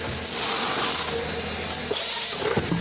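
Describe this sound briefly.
Komatsu 901XC harvester's diesel engine and hydraulics running steadily, with a constant hydraulic whine.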